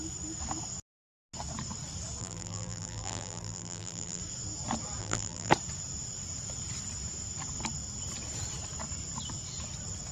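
Steady high-pitched insect drone over a low background rumble, broken by a few sharp clicks and snaps, the loudest a little past the middle. The sound cuts out completely for about half a second, about a second in.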